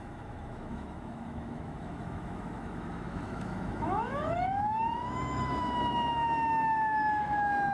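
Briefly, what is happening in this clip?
Fire engine's diesel engine rumbling steadily.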